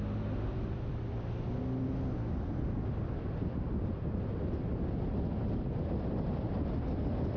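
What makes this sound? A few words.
car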